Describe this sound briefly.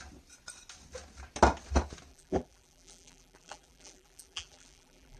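Knocks and taps of cauliflower florets and hands on a metal baking tray on a kitchen counter.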